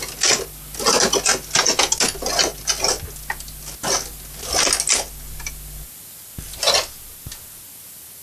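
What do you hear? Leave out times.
Rummaging among small hard parts.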